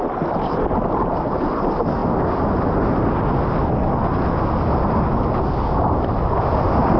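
Steady rush of water and wind over a surfer's action camera as he rides a breaking wave, the water streaming past the board and his trailing hand.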